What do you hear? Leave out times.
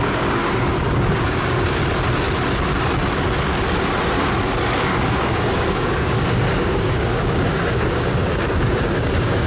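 Rocket engine firing on a test stand during a long-duration hot-fire test: a loud, steady, unchanging noise with plenty of low rumble in it.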